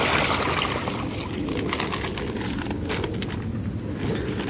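Water pouring out of a plastic bag into a fish tank, fading out within the first second, then a steady background hiss.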